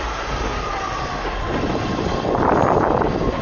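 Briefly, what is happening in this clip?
A train running slowly on the adjacent main line: a low engine rumble with thin, high, steady squealing tones, typical of wheels or brakes squealing.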